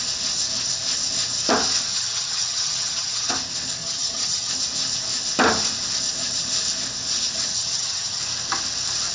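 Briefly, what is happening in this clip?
Food sizzling in a hot frying pan, a steady high hiss.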